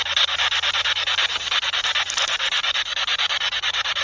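Spirit box, a radio that sweeps rapidly through stations, scanning: hissing static chopped into a rapid, even stutter.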